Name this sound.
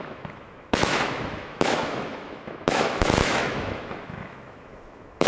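fireworks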